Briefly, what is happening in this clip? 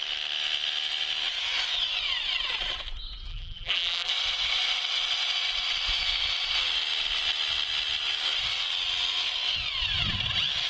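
Bosch Bulldog rotary hammer drilling into limestone, honeycombing the stone to break out chunks.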